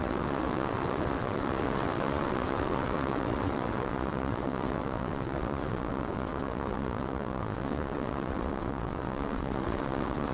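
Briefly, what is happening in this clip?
Steady rumble of a car driving slowly, heard from a dashcam inside it: engine and tyre noise.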